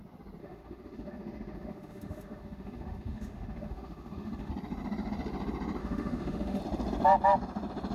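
BR Standard Class 7 steam locomotive approaching, its low rumble growing steadily louder. Near the end come two short, loud toots, most likely the engine's whistle.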